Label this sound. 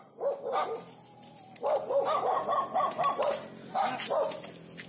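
motorcycle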